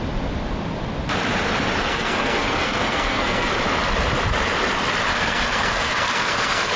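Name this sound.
water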